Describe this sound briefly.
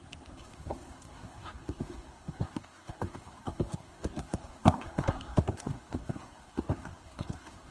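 A horse's hoofbeats cantering on soft dirt and grass.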